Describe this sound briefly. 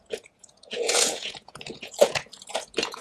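Close-miked crunching and chewing of tortilla-chip nachos loaded with guacamole and salsa, with many irregular crisp crunches as the chips are bitten and chewed.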